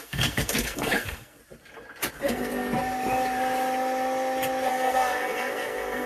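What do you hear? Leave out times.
A few clicks and knocks at the ignition switch.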